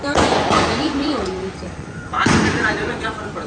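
Fireworks going off: two sharp bangs close together about a third of a second in, then a louder bang with a trailing rumble about two and a half seconds in.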